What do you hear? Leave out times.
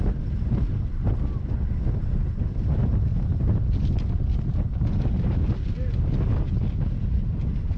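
Wind buffeting the camera's microphone as a track bike is ridden at racing speed, a loud, steady rumble.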